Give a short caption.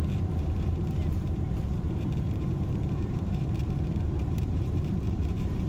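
Steady low rumble inside the cabin of a Boeing 747-8i airliner.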